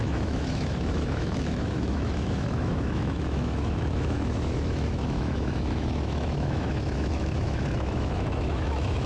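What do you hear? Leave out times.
A small outrigger racing boat running flat out at steady speed: its engine drones under heavy wind buffeting on the microphone and the rush of spray off the hull.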